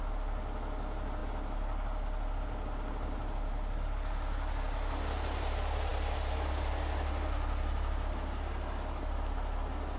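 Heavy diesel truck engine running steadily, a low rumble that swells slightly around the middle.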